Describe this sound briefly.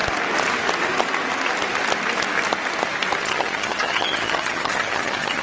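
Football crowd applauding in a stadium, with sharp hand claps from fans right next to the microphone standing out over the general clapping of the stand.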